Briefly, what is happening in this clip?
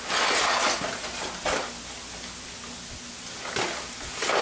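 A cardboard LEGO box handled and pried at by hand: irregular scrapes, rustles and taps of the cardboard in a few clusters, the flaps resisting being opened.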